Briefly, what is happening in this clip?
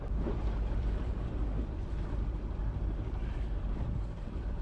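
Wind buffeting the microphone over the steady running of a boat's Johnson 90 outboard motor at trolling speed, with choppy water splashing against the hull.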